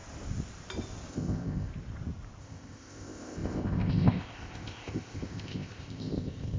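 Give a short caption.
Strong storm wind buffeting the microphone in repeated heavy gusts, over the wash of rough surf.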